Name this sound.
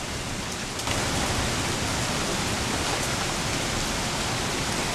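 rain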